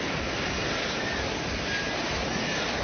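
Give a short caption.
F-35B Lightning II hovering for a vertical landing: its jet engine and lift fan make a loud, steady rushing roar that does not let up.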